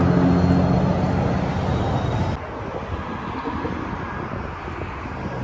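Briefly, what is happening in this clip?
Road traffic with city buses: a bus engine accelerating.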